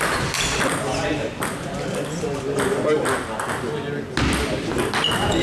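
Table tennis balls clicking off bats and tables at irregular moments, with indistinct chatter of other people in the hall.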